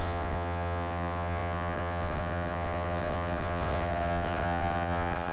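Jet aircraft engine whine slowly rising in pitch over a low, steady rumble.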